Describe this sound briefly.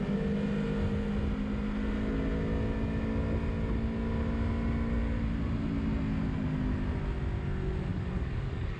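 Aprilia Tuono V4 Factory's V4 engine running at road speed, heard from on board.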